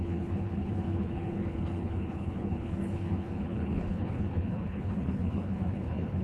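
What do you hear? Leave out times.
Caterpillar 320 hydraulic excavator's diesel engine running steadily under load, heard from inside the cab as it digs and swings a bucket of soil.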